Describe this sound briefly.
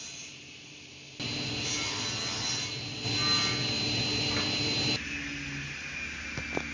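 Sliding table saw running and cutting wood, starting suddenly a moment in.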